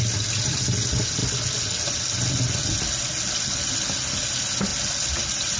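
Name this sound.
water tap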